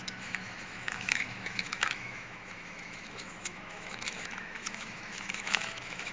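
Paper instruction leaflet rustling and crinkling as it is handled and unfolded, with small sharp clicks of plastic toy parts, the loudest crinkles about one to two seconds in and again near the end.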